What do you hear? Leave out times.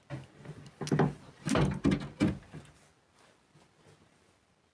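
A run of soft knocks and bumps with cloth rustling, from a handheld camera being moved among hanging clothes and curtains.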